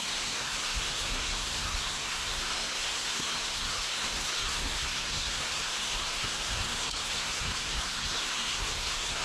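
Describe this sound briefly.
Thin waterfall splashing in many strands down a rock face: a steady, even hiss of falling water.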